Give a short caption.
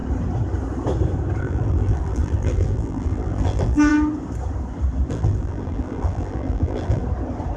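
Kanto Railway KiHa 310 diesel railcar running, heard from inside the cab: a steady low engine and rail rumble with the clack of wheels over rail joints.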